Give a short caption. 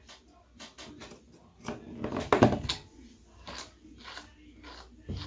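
Grooming scissors snipping at a small dog's facial fur, a run of quick short snips.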